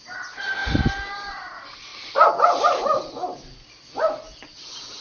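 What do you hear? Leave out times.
Animal calls.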